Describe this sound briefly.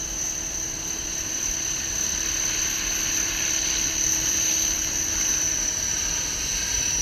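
Align T-Rex 600 ESP electric RC helicopter flying past.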